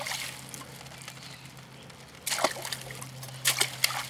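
Water poured from a plastic jug splashes onto a baby's skin and the plastic sheet beneath: a short splash at the start, a stronger one about two and a half seconds in, then quick splatters near the end.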